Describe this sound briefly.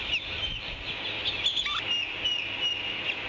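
Osprey chicks peeping and chirping steadily during feeding, a dense run of rapid, high-pitched notes, with a few short falling calls now and then.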